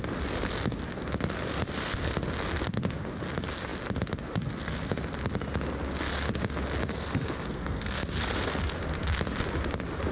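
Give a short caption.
New Year's Eve fireworks display: many sharp bangs and crackles in quick, unbroken succession over a steady low rumble.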